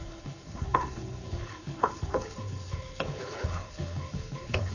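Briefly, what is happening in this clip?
Shredded carrots with onion, garlic and ginger stir-frying in hot oil in a frying pan, sizzling, while a wooden spatula stirs and scrapes them.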